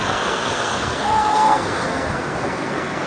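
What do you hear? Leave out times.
Surf breaking and washing up the sandy shore, a steady rushing noise.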